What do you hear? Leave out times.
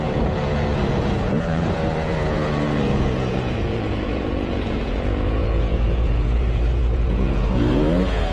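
Dirt bike engine coming off riding speed.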